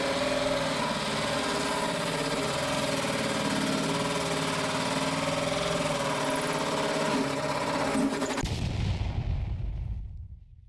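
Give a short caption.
Power drill with a hole saw cutting into a fiberglass boat gunwale, the motor running steadily under load.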